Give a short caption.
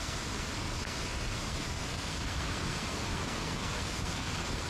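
Steady rushing noise, heaviest at the low end, with a few faint clicks.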